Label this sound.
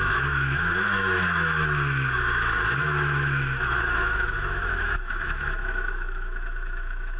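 motorcycle engine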